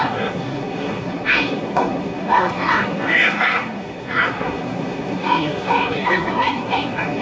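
Children's voices, high-pitched chatter and calls coming and going, over a steady hum.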